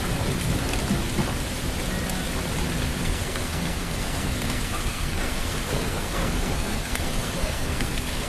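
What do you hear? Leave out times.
Steady rain falling on a street, an even hiss with a few faint drip-like clicks, over a low steady hum.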